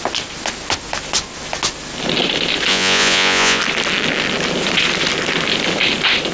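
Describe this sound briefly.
Wood fire crackling and popping in a hearth.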